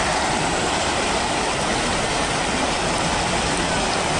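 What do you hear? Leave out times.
Steady rush of floodwater from an overflowing river.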